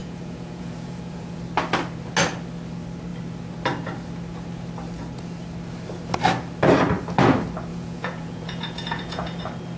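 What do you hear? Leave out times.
Metal hand tools and a die masher's metal holder plate being picked up and set down on a workbench.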